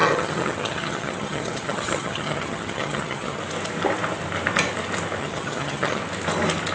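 Prawn curry in coconut milk simmering in a kadai on a gas flame: a steady fine bubbling and crackle, with a spatula stirring through it and a few light scrapes and clicks against the pan.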